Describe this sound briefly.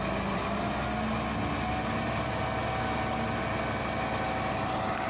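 1999 International 4900 dump truck's DT530 inline-six turbo diesel running at raised speed, its tone climbing slowly.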